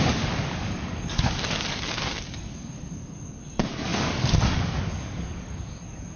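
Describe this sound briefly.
Aerial fireworks shells bursting overhead.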